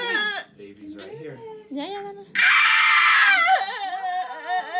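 A woman in labour crying out while pushing: a falling wail at the start, then a loud strained scream about two and a half seconds in that lasts about a second and trails off into whimpering moans.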